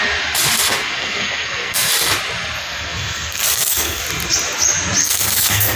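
Stick (arc) welder striking and burning a rod in four short crackling, sizzling spurts of about half a second each: short tack welds.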